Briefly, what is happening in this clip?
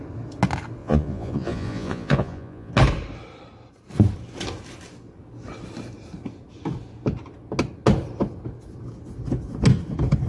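Scattered clicks, taps and knocks of hard plastic from a car's glove box and the dashboard trim around it being handled and worked loose by hand.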